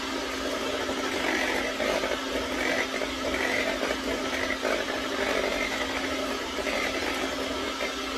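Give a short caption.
Electric kitchen mixer running at a steady speed, beating a butter-and-egg mixture in a bowl: a constant motor hum under a dense whirring that swells and eases slightly.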